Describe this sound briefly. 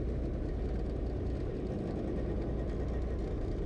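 Jet outboard motor on an aluminium jon boat running steadily.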